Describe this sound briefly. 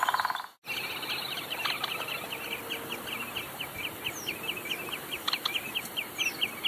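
Great spotted woodpecker drumming: four short bursts of rapid knocks on wood, set among background birdsong. After a sudden break, another bird sings a fast, even run of repeated high notes.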